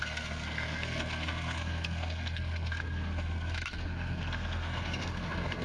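Car engine running with a steady low drone, with irregular clicks and crackling rattles over it and one sharper click about three and a half seconds in.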